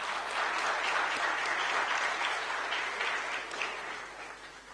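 Audience applauding, a dense spread of many hands clapping that holds steady and then dies away over the last second or two.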